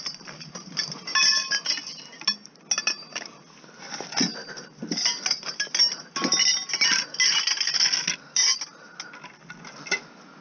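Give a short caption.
Lengths of copper pipe clinking and knocking against each other as they are gathered up by hand: many irregular short metallic knocks, some ringing briefly.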